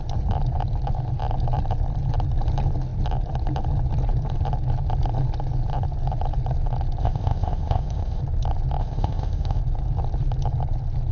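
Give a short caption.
Steady wind rumble on the microphone of a camera moving along a course, with a constant scatter of small clicks and rattles from travel over rough ground.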